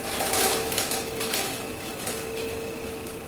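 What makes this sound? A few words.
room tone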